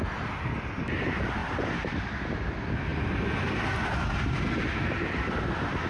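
Wind buffeting the microphone over a steady rush of passing traffic, which swells about halfway through.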